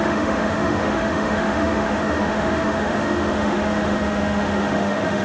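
Profilo CMS140DTR front-loading washing machine spinning its drum at high speed: a steady motor hum with a few held tones over it. The lowest tone drops away about five seconds in.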